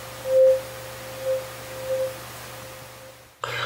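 A 524 Hz tuning fork sounding one steady pure tone at the mouth of a closed-end tube. The note swells loudly about half a second in and twice more, more weakly, as the air column in the tube comes into resonance, then fades away.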